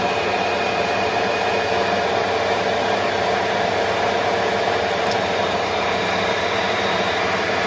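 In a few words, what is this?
lathe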